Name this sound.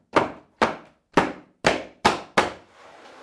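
cordless drill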